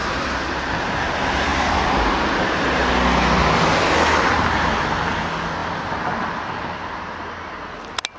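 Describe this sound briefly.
A car passing close by.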